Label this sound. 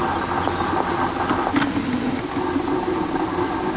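cricket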